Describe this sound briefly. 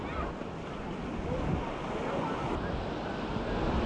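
Small sea waves breaking and washing up on a sandy beach, a steady wash of surf with wind buffeting the microphone. Faint voices of people on the beach mix in.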